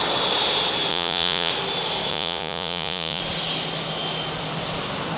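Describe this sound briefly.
Airbus A320-200's twin turbofan engines at taxi idle as the jet rolls past: a steady high whine over a broad rushing hum.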